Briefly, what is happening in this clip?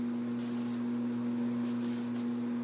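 Compressed-air hiss of a gravity-feed spray gun painting a car bumper, over a steady machine hum.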